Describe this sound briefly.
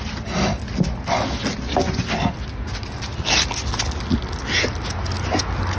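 Bull terrier moving about and nosing a rubber car tyre on concrete: scattered light clicks and knocks from its claws, chain collar and the tyre.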